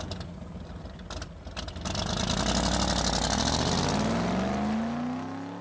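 A car engine starts with a clatter, then revs up with a steadily rising pitch for a few seconds before fading away.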